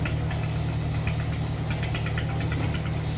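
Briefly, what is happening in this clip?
Boat engine idling steadily with a low, even hum.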